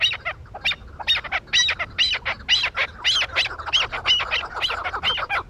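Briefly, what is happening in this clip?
Chukar partridge calling.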